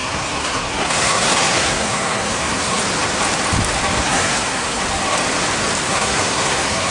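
Heavy storm rain falling, a steady hiss that grows louder about a second in. A brief low thump about three and a half seconds in.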